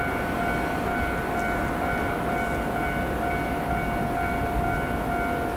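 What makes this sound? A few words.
crossing bell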